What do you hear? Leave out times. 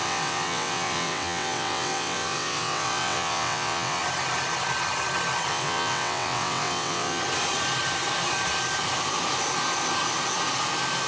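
Handheld hair dryer running steadily: a rush of air with a steady high whine.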